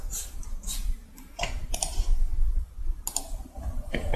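Computer keyboard keys clicking irregularly as text is typed, a dozen or so keystrokes with a short pause about two seconds in.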